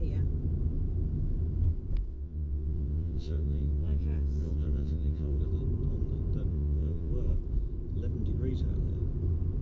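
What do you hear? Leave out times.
Steady low rumble of a car's engine and tyres on the road, heard from inside the moving car's cabin.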